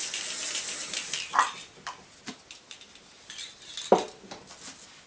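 Plastic bag rustling, then a few scattered metallic clinks as spare parts (a spare drive chain, a spark plug) and small tools are handled and packed.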